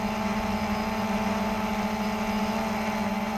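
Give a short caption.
Cheerson CX-20 quadcopter's motors and propellers droning steadily in flight, heard close up from a camera mounted on the drone.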